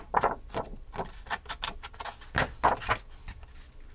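Ink blending tool dabbed and swiped along the edges of a sheet of paper: a quick series of short scuffing strokes, about three a second, with one sharper knock about two and a half seconds in.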